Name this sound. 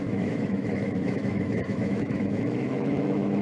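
car engine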